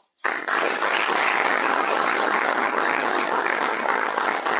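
Audience applauding, starting about half a second in: loud, dense, even clapping from many hands.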